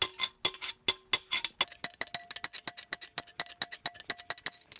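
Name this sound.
hammer and router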